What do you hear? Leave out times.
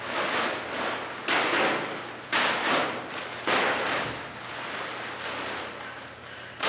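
Clay-filled plastic trash bags thudding down and scraping on a concrete floor, the plastic rustling and crinkling after each hit. About eight hits.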